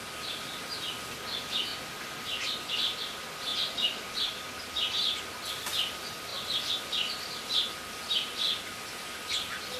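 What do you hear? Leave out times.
Small birds chirping.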